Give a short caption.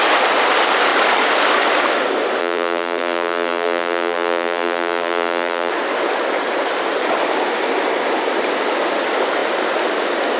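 Fast rocky river rushing over boulders in pocket water: a steady, loud whitewater rush.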